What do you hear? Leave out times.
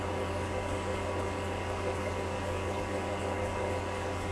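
Steady electrical mains hum: a low drone with several fainter steady higher tones above it, unchanging throughout.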